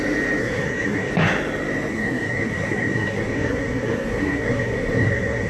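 A steady machine hum with a faint high whine, as of a small fan or motor running, and a single sharp knock about a second in.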